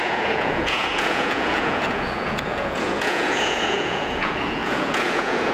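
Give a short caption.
Squash rally.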